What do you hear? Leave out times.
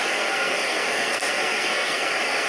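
Steady, even background hiss with no distinct event.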